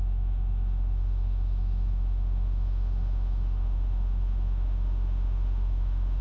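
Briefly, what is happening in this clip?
Semi truck's diesel engine heard from inside the cab, a steady low drone.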